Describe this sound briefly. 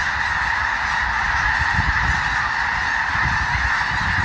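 A huge flock of snow geese calling all at once: a dense, continuous din of overlapping high honks, with a low rumble underneath.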